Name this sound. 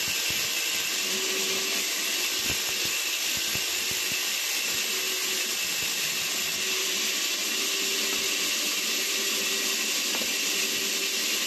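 band saw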